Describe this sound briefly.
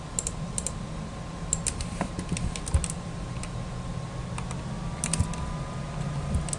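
Irregular clicking of a computer keyboard and mouse, single clicks and short clusters, over a faint steady electrical hum with a thin whine.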